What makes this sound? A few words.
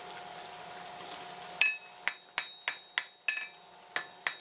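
hammer on anvil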